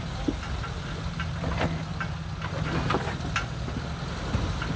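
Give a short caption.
Suzuki Samurai engines running at low revs while crawling over boulders, with frequent sharp knocks and clicks.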